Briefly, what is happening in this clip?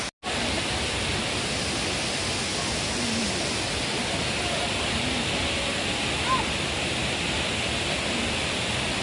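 Steady rush of a waterfall, with faint voices underneath.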